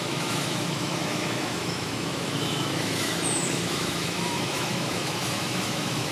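Steady rushing outdoor background noise, with a single short high falling chirp about three seconds in.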